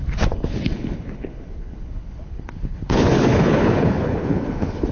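Large sky shot aerial firework going off: a loud sharp bang about half a second in, then about three seconds in a second burst that crackles and fades over about two seconds.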